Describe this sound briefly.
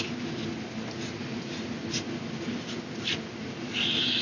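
Paintbrush brushing acrylic paint onto gessoed watercolor paper.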